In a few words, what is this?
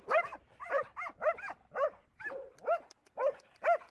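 dog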